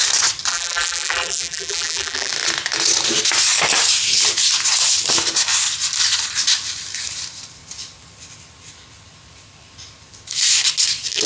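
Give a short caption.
Sheets of paper being handled and folded: a steady crisp rustling and rubbing with small crackles as the folds are creased.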